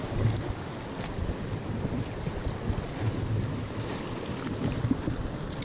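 Shallow stream rushing over rocks in a riffle, a steady wash of water noise, with wind buffeting the microphone.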